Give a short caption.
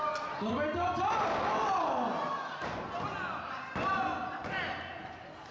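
Wrestlers' bodies landing on a wrestling ring's canvas in several sharp thuds, mixed with shouting voices from the crowd and the wrestlers.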